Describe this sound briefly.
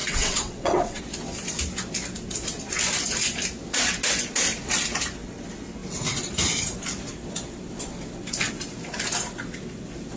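Crinkling and tearing of a Jell-O box's cardboard and inner packet being opened and handled, with scattered sharp clicks and light knocks at irregular intervals.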